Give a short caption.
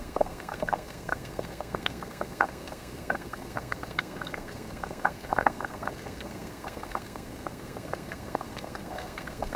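Underwater clicking and crackling heard through a submerged camera, coming in irregular clusters of short clicks.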